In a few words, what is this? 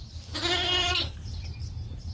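sheep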